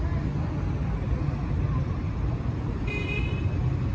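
Steady low rumble of vehicle and traffic noise outdoors, with a brief high-pitched horn toot about three seconds in.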